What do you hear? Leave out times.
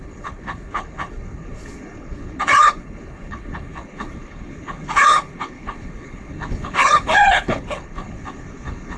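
Domestic chickens clucking.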